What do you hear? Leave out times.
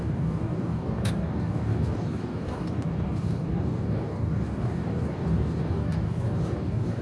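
Steady low drone of an airliner cabin in flight: engine and air-conditioning noise.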